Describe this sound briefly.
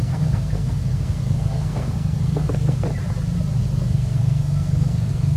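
A steady low engine hum, like a motor vehicle running nearby.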